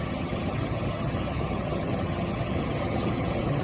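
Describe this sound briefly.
Diesel cargo trucks running close by on a gravel road, engine drone with steady low tones.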